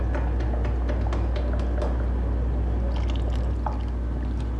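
A carton of fresh cream is shaken, the cream sloshing inside, then tipped and poured into a pot of cooked chicken. Scattered light ticks sound over a steady low hum.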